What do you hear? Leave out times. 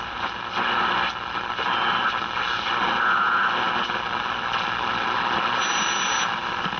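Zenith G500 Trans-Oceanic shortwave tube radio's speaker hissing with band static that shifts in tone as the dial is tuned.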